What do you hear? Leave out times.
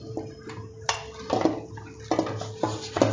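A stainless steel bowl knocking and scraping against the counter as dough is kneaded in it by hand.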